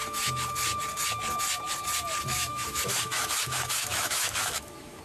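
Block of date-palm jaggery grated on a handheld metal grater: a rasping scrape repeated about four strokes a second, stopping near the end.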